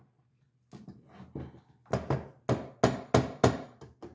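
Quick run of sharp metal knocks, about three a second, starting about halfway in after a couple of faint taps: an AR-10 barrel with its adjustable gas block being banged to knock loose the small detent stuck inside the gas valve.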